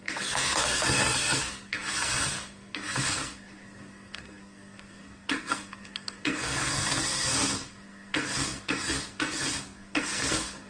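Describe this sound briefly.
Small electric motors of a 1:24-scale RC bulldozer whirring in a series of short bursts as it is driven on its tracks.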